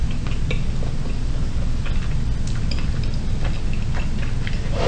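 Close-up chewing of a large mouthful of chicken cordon bleu, with faint, scattered small mouth clicks over a steady low background hum.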